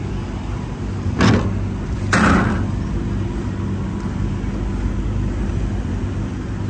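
Steady low mechanical hum broken by two short hissing whooshes, about one and a half and two and a half seconds in. The second whoosh is louder and fades over about half a second.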